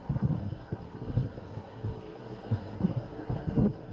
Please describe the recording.
Sound effects > Vehicles
tram passing distant occasional wind
Tram passing by at a distance with occasional wind distorting the recording. Recorded approximately 50 meters away from the tram tracks, using the default device microphone of a Samsung Galaxy S20+. TRAM: ForCity Smart Artic X34
tram, transport, urban